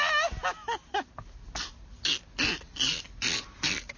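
A person's voice making non-word sounds: a short high-pitched squeal at the start, then a run of short breathy bursts, about two or three a second.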